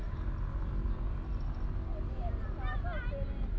淡水國民運動中心, 崁頂里, Tamsui Dist. - in the Park
in the Park, Traffic Sound
Tamsui District, New Taipei City, Taiwan, 2 April 2016